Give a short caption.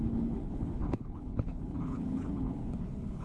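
Car interior road and engine rumble while driving on a city street.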